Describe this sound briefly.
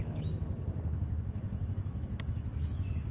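Mooney M20 single-engine plane's piston engine droning steadily at low power on its landing approach.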